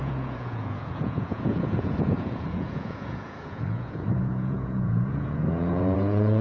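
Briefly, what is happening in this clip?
Cars passing on the road with engine and tyre noise.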